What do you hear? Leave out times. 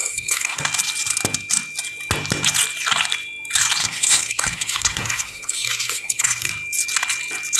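Freezer frost being crunched close up: dense, irregular crackling crunches that go on without a pause.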